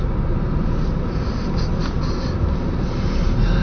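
Steady road and engine rumble heard from inside a moving car.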